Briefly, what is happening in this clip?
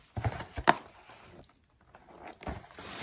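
Rustling as things are handled and moved close to the microphone, in two longer swells, with a few sharp knocks.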